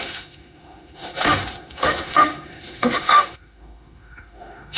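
A spatula knocking and scraping against a nonstick frying pan as a sandwich is flipped: a click at the start, then a handful of sharp knocks and scrapes over about two seconds, falling quiet near the end.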